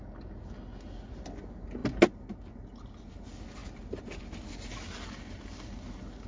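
Steady hum of a car's air conditioning running inside the closed cabin, with a single sharp knock about two seconds in.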